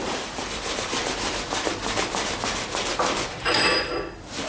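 Gloved hands rubbing and handling metal parts of a lathe setup: a soft scraping rustle with small ticks, then a louder scrape carrying a brief high ringing tone nearly four seconds in.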